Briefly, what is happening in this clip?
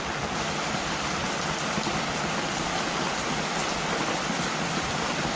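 Steady rain falling, with the patter of individual drops.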